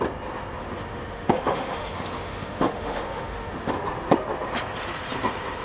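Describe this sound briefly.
Tennis rally on an indoor hard court.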